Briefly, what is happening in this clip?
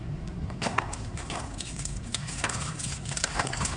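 Metal spoons clattering in a plastic cutlery caddy as a hand rummages through them and picks one out: a run of sharp clinks and rattles over a steady low hum.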